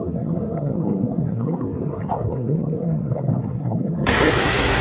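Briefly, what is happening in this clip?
Underwater sound picked up by a camera just below the surface: a muffled low rumble of moving water with scattered small clicks and bubble pops.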